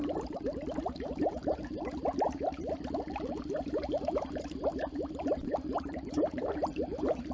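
Underwater sound from a camera submerged in murky water: dense bubbling and gurgling made of quick rising blips, several a second, over a low steady hum.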